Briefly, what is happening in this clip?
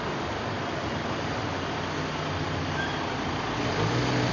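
Road traffic on a town street.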